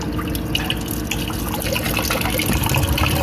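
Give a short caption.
Water trickling and dripping from a bypass hose back into the flush tank, over the steady hum of a submersible utility pump.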